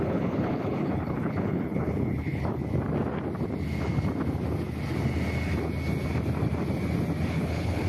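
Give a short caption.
Truck-mounted borewell drilling rig running steadily under load, with compressed air blowing water and rock cuttings out of the bore in a continuous rushing spray; the water shows the well has struck water at depth.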